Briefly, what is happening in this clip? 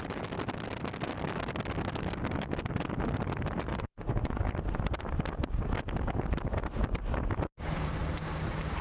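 A 1934 Packard driving at road speed, heard from inside the car: wind and road noise over a steady engine hum.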